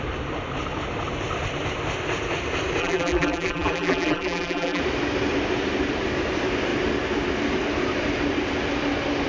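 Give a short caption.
Diesel-hauled container freight train approaching and passing.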